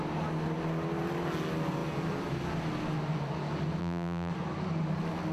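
Lightning Rods oval-track saloon race cars running around the circuit together, a loud, steady mix of several engines.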